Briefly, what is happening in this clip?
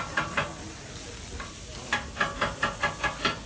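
A metal blade chopping grilled chicken breast on a hot steel flat-top griddle.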